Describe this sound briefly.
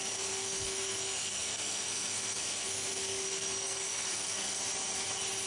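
Green coffee bean loader feeding a 30 kg batch into a coffee roaster, running steadily with an even rushing noise and a steady hum.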